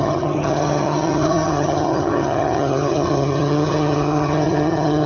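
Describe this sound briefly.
Car engines running and revving, with the pitch slowly rising and falling.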